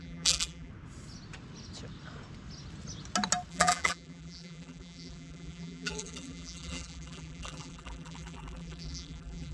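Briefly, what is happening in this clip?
Small glass tea glasses clinking against each other and a tray as tea is poured and served.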